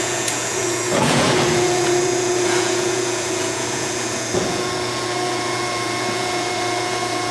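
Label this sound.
ironworker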